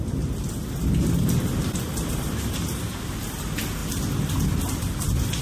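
Steady rain with low rumbles of thunder, which swell about a second in and again after four seconds.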